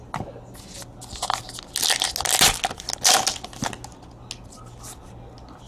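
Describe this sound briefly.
Allen & Ginter trading cards being shuffled through by hand: soft scattered rustles and flicks of card stock sliding over card stock.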